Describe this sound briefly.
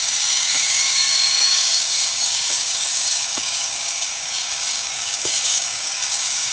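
Angle grinder cutting out old mortar from the joints of red brickwork to prepare it for repointing.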